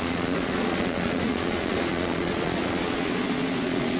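450-size radio-controlled helicopter hovering: its motor and spinning rotors give a steady high whine over an even buzz.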